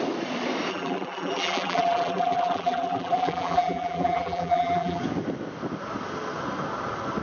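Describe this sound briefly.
Kintetsu electric trains passing over a level crossing, with steady wheel rumble and clatter while the crossing warning bell rings in stretches.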